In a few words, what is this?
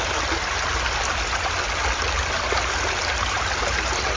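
river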